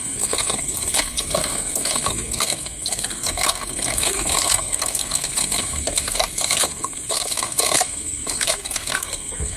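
Hands rubbing and swishing small cleaned fish in salted water in a stainless-steel bowl, scrubbing off the slime. Wet squelching and sloshing with many irregular sharp clicks as fish and fingers knock against the steel.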